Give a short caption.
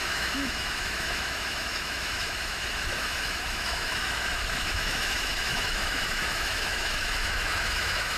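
River rapids rushing and splashing around a kayak as it runs them, over a steady low rumble.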